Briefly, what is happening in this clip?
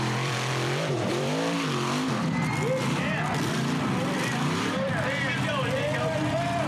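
A mega mud truck's engine revving hard again and again, its pitch rising and falling in quick sweeps.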